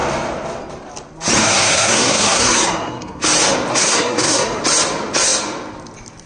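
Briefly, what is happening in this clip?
Electric power drill running in bursts: two long runs, a quick series of about five short trigger pulls.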